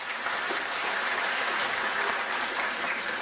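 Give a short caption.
Audience applauding in a large hall.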